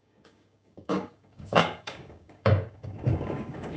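Steel tire iron and vice grips knocking and scraping against a steel lawn-mower wheel rim while a tire bead is levered on by hand. Three sharp clanks come about a second apart, the second loudest, then a stretch of rattling and scraping.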